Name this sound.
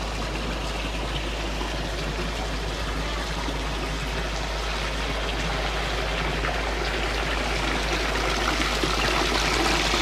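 running water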